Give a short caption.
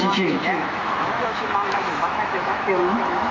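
Road traffic on a busy multi-lane street, a steady noise of passing cars.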